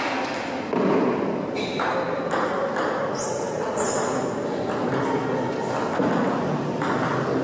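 Table tennis ball clicking against paddle and table between points, with one sharp knock about half a second in and a few lighter clicks later on.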